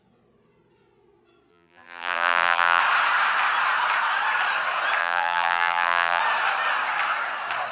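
A large audience breaks into loud laughter about one and a half seconds in and keeps laughing.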